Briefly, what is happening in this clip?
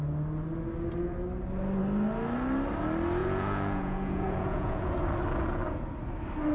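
Maserati Quattroporte's V8 exhaust, loud: idling steadily.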